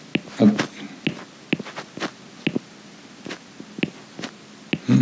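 Sharp, irregular taps of a stylus tip on a tablet's glass screen, about a dozen, with a brief low hum near the end.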